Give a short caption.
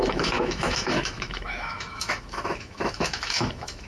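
Irregular clicks, knocks and rattles of plastic RC truck chassis parts and hand tools being handled as a Traxxas X-Maxx is taken apart by hand on a wooden workbench.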